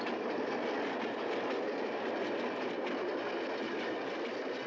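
Train running over the rails: a steady rushing rattle of wheels on track with faint rapid clicks.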